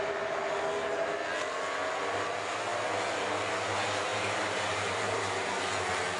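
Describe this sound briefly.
Several MotoGP race bikes' four-cylinder engines running hard past the trackside, loud and steady, their pitch gliding slowly up and down as they pass and change revs through the corner.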